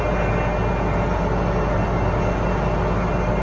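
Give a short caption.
Liebherr LTM 1230-5.1 mobile crane's diesel engine running steadily while the crane hoists its counterweight.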